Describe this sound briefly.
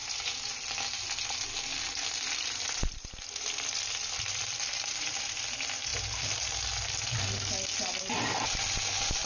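Chopped onions, garlic and green chillies sizzling in hot oil in a metal kadhai over a high flame.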